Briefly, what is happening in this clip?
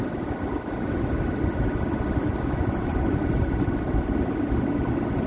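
Steady low machine hum with a faint steady whine above it, while a Belimo AFB24-SR spring-return damper actuator drives the economizer damper slowly open under a test command.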